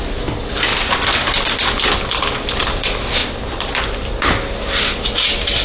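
Hands working at a kitchen counter while preparing fish fillets: a run of light, irregular clicks and crinkles, with one sharper knock about four seconds in.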